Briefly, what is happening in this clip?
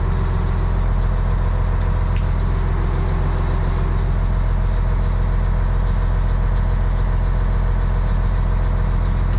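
The diesel engine of a 1988 Mack CF fire truck idling steadily, heard from inside the cab while it builds air pressure.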